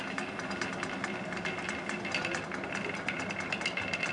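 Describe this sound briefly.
Water-powered stone grist mill running, its millstones turning and grinding grain into meal with a dense, steady rattling clatter.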